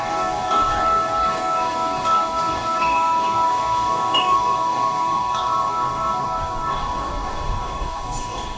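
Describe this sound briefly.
Wind chimes ringing.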